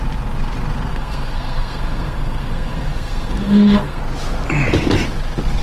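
Hands working around a parked Honda quad bike's engine bay in search of the dipstick: a sharp click a little after five seconds in, a short hum just before it, over a steady low rumble.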